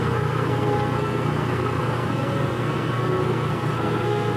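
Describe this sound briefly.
4x4 truck engine idling steadily.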